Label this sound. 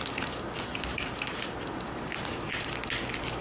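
plastic spoon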